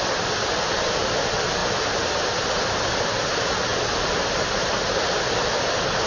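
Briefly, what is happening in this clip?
Water rushing steadily in an upward-flowing waterfall fountain, an even, unbroken wash of water noise.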